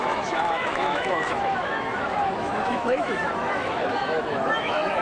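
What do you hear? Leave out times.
A football crowd and sideline yelling and cheering during a play, with many voices overlapping throughout.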